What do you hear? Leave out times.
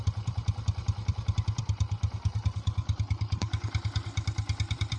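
Yamaha Byson's single-cylinder engine run through a cut-down exhaust with the muffler removed.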